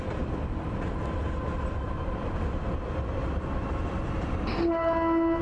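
A train running past with a steady rumble of wheels on the track, starting suddenly. Near the end the horn sounds once on a single note for about a second.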